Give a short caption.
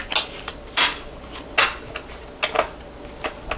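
Tarot cards being handled and tapped on a table.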